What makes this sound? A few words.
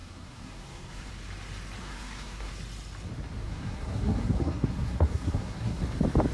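wind noise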